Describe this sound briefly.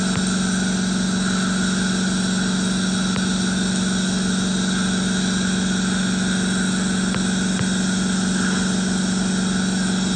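Steady hum of running dental-clinic equipment, with a few faint clicks of metal hand instruments.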